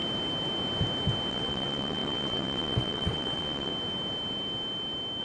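Film sound-design effect of ringing ears and a heartbeat: a steady high-pitched ringing tone over a low hiss, with two double heartbeat thumps, the first about half a second in and the second about two and a half seconds in. The whole sound fades out near the end.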